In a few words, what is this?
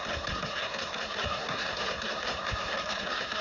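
scooter engine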